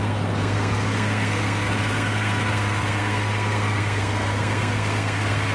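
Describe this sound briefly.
International 1466 tractor's six-cylinder diesel running steadily under PTO load, driving a bag-filling machine, with a steady whine of conveyors and chains as a forage wagon unloads chopped haylage.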